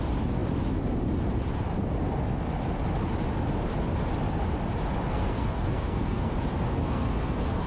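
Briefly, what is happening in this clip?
A vehicle driving steadily along an unsealed dirt and gravel road: a constant low rumble of tyres on the loose surface and the running engine, with wind noise over it.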